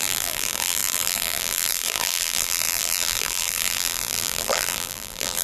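Bottle gourd and chana dal curry sizzling in a metal karahi while a metal spatula stirs and scrapes through it, with a sharp knock of the spatula against the pan about four and a half seconds in.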